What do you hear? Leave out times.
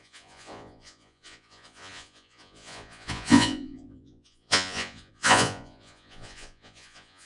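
Kitchen handling clatter as cut fruit is loaded by hand into a glass blender jar: scattered knocks and clinks of fruit, glass and countertop.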